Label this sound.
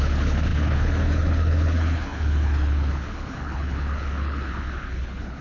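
bus engine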